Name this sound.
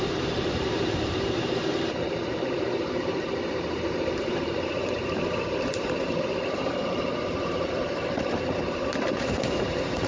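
package handling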